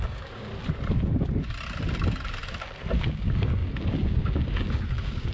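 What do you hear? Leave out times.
Wind buffeting the microphone: a loud, gusty low rumble with scattered knocks.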